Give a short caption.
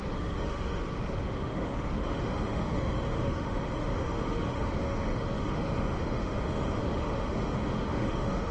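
Steady road noise of a car cruising at highway speed, heard from inside the cabin: a low tyre-and-engine rumble with an even hiss above it.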